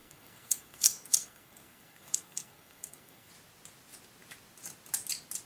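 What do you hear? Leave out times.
A wooden stick clicking and scratching against the stiff scales of a pine cone as glitter glue is worked in between them.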